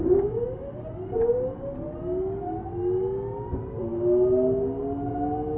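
Early Mitsubishi GTO-VVVF inverter of a Kintetsu 3200-series electric train whining as the train accelerates. The whine is several stacked tones rising together in pitch, jumping to a new set of tones a few times as speed builds.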